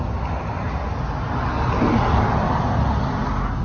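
A car passing on the street, its noise swelling and fading over a couple of seconds above a low outdoor rumble.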